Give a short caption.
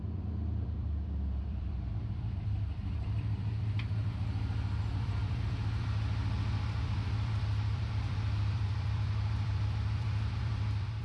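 V8 engine of a 1968 Chevrolet K10 pickup running.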